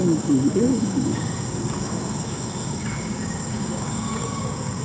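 Steady high-pitched drone of insects, crickets or cicadas, in the woodland. In the first second a voice gives a few short rising-and-falling calls.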